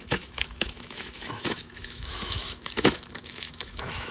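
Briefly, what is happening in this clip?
Plastic and packaging crinkling and rustling in the hands, with many small irregular clicks and snaps as a VHS tape case is handled and opened.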